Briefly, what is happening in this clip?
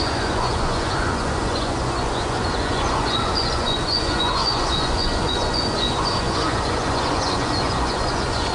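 Outdoor ambience.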